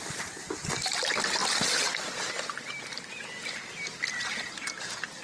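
Water splashing and sloshing as a mesh weigh sling full of small fish is lowered into the lake edge to release them. The splashing is loudest between about one and two seconds in, with a couple of sharp splashes, then dies down to faint sloshing.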